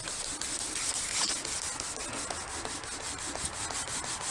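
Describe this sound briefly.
Abrasive strip being pulled back and forth around a stacked-leather knife handle clamped in a vise, shoeshine-style sanding in quick, even strokes.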